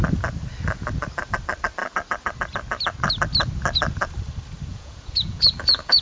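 Goldeneye ducklings peeping from a nest box: two runs of about five high, falling peeps, over a rapid clucking call repeated about eight times a second that pauses briefly in the middle.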